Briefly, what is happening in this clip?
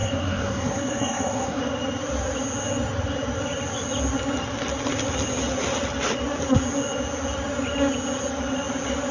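A colony of Asian honeybees (Apis cerana) buzzing in a steady, dense hum as they crawl over cardboard and into a wooden hive box.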